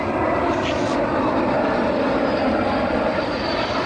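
Airplane engine roar from an airshow aircraft flying overhead, steady and loud.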